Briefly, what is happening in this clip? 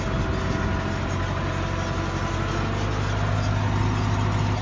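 Tractor engine running steadily as it pulls a grain drill sowing through a field, with a few light knocks from the drill.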